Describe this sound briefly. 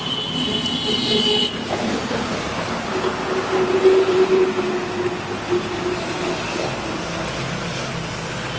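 Road traffic passing.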